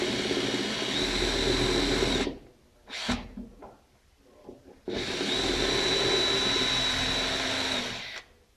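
Electric drill running against a wooden chair frame in two steady runs of about three seconds each, with a high motor whine, and a brief short burst between them.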